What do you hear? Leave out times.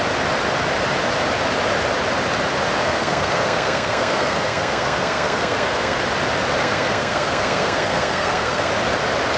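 Heavy rain pouring steadily, a dense, even hiss that does not change.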